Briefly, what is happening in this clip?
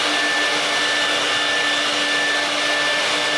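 Twin 4.5 kW HSD electric spindles of a CNC router running at speed while machining hinge recesses in wooden doors.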